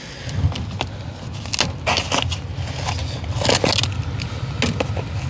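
Hands working on outdoor water pipes: scattered clicks, scrapes and crackly rustles of pipe insulation and heat tape being handled, with louder rustles about one and a half and three and a half seconds in, over a low steady hum.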